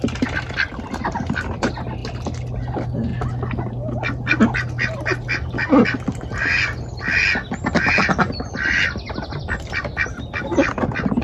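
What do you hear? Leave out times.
Ducks dabbling and drinking at a plastic water tub: quick runs of wet, splashy bill-clicks in the water, mixed with some low quacking.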